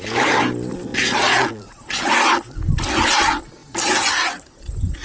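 Hand milking of a cow: jets of milk hiss into a container in an even rhythm of about one stroke a second. A cow lows once with a falling call near the start.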